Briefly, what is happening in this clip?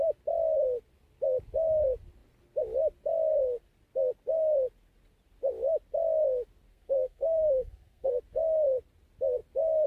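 Spotted dove cooing over and over in short phrases of two or three coos.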